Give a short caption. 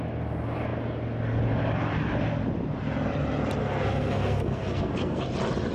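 Douglas DC-3's twin radial piston engines and propellers running in a low flypast.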